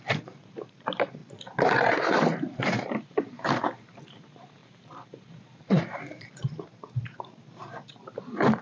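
Water sloshing and splashing in a plastic jerrycan as it is drunk from, then poured into a bowl near the end, among scattered short knocks and clicks of handling.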